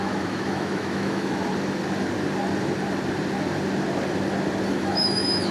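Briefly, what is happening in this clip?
Animal-shelter kennel ambience: a steady hum under a constant background din of other dogs.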